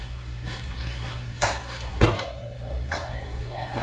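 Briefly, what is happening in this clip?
Kitchen handling sounds: a metal can and dishes knocking and clinking on the counter as sauce is poured from the can into a plastic zip-top bag.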